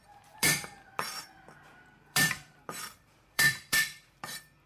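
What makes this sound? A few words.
cleaver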